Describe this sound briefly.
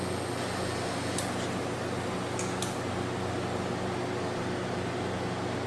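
TCL window-type air conditioner running, its compressor giving a steady low hum, now started again after the thermostat was cleaned and retested. A few light clicks come over it from the thermostat and switch being handled.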